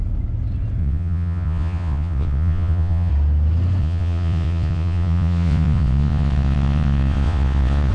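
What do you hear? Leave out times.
A 1957 Ford Thunderbird's V8 engine running while the car is driven, its note rising as it accelerates and falling back several times.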